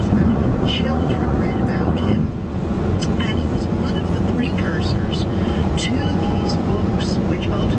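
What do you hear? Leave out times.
Steady road and tyre noise inside a 2011 VW Tiguan SEL cabin at highway speed, from 18-inch wheels on 50-series tyres, which the owner blames for a noisy ride.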